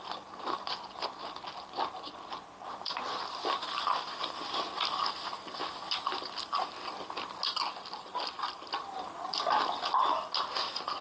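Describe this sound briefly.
Close-miked chewing of a meal of rice with crisp fried grasshoppers and raw vegetables.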